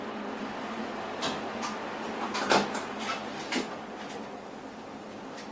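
Steady hiss of a train driver's cab with a series of sharp clicks and knocks, the loudest about three seconds in.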